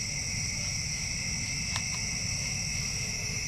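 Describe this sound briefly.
Steady chorus of night-calling insects, a continuous high trill at two pitches over a low steady rumble.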